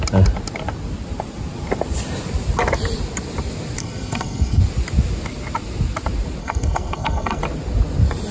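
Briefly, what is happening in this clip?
Scattered light clicks and knocks from handling a Honda Today scooter's belt-drive (CVT) cover as it is lifted off and set down.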